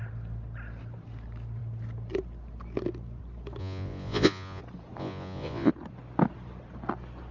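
Pony biting and crunching a carrot held in a hand, with about seven sharp, irregular crunches, the loudest around the middle.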